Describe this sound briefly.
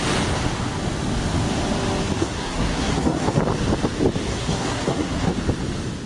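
Surf breaking and washing up a beach, with wind buffeting the microphone.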